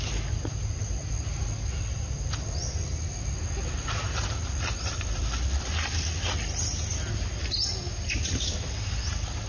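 Leafy undergrowth rustling in short bursts as monkeys scamper through it, loudest about two-thirds of the way through. Under it are a steady high thin tone and a low rumble.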